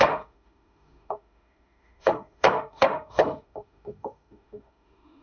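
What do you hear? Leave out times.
Cleaver chopping shallots on a wooden cutting board.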